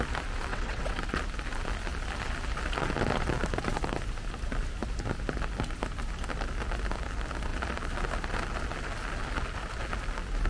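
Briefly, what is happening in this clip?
Steady rain falling.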